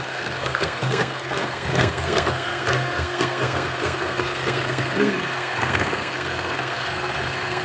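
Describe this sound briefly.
Electric hand mixer switched on and running steadily, its beaters whisking eggs and sugar in a glass bowl, with occasional clicks of the beaters against the glass.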